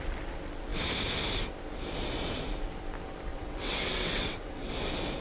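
A person breathing heavily and slowly, with hissing breaths in and out. Each breath lasts about half a second, and they come roughly once a second, alternating between a lower and a higher hiss.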